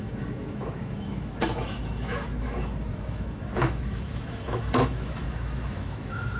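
Metal spatula clicking and scraping against a tawa while lifting and flipping a paratha: about five short clicks, the loudest about five seconds in.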